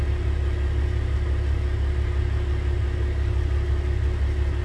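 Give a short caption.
Vehicle engine idling steadily, a constant low rumble with a faint steady hum above it and no change in pitch or level.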